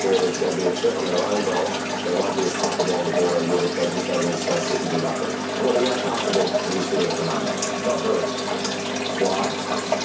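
Steady trickling and bubbling of aquarium water, with a faint low hum underneath.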